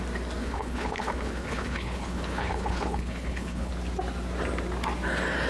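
Young Australian Shepherd puppies lapping puppy mush from a metal baking pan: faint, irregular small wet clicks and smacks. A brief soft rustle a little after four and a half seconds in.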